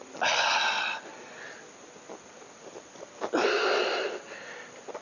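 A man's forceful breaths of exertion during dumbbell squats: two sharp, hissing exhales, each under a second, about three seconds apart, one with each squat.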